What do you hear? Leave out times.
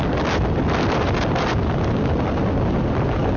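Wind buffeting the microphone aboard a moving ferry: a loud, steady rumble, with the ferry's engine and water beneath it.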